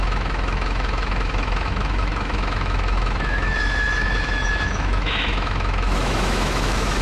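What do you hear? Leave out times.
Diesel truck engine sound from an RC model truck running steadily.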